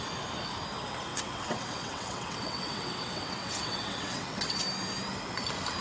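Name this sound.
RC excavator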